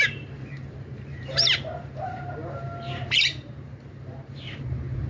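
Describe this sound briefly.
Javan myna calling in quick, loud strings of short, sharp shrieks and chirps, broken by a few lower, throaty phrases.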